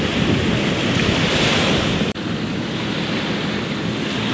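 Wind buffeting the microphone over small waves washing onto a sand beach, with the surf hiss swelling about a second in. The sound cuts out for an instant about two seconds in.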